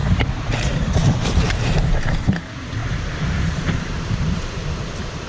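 Low rumble of wind buffeting the camera microphone, with short knocks and rustles from the camera being carried while walking; the rumble eases slightly about two and a half seconds in.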